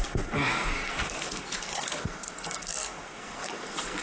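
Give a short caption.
Water splashing as a small hooked trout thrashes at the surface while being played in, with a few sudden knocks and splashes.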